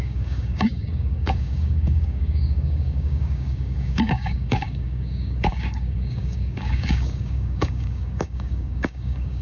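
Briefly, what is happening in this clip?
Steady low rumble of wind on a phone's microphone.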